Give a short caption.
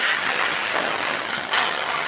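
Ice hockey play in a rink: a steady scraping hiss of skates on the ice, broken by a few sharp knocks of sticks, puck or boards.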